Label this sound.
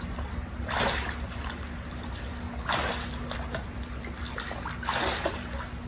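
pool water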